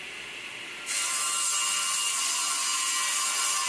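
Table saw running, its blade biting into a sheet of plywood about a second in and cutting through it with a loud, steady sawing noise.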